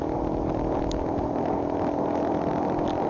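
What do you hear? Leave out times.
Motorcycle engine running steadily at cruising speed under a low rumble of road and wind noise.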